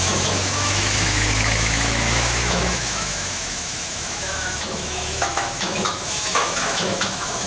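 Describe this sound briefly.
Stir-frying in a wok over a high gas burner: a steady hiss of burner and sizzling food, with a metal spatula scraping and clanging against the wok many times.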